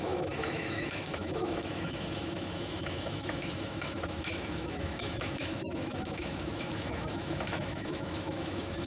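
Pointed gourd halves frying in oil with a steady sizzle, while a spoon stirs yogurt and ground spices in a small glass bowl, clinking lightly against the glass now and then.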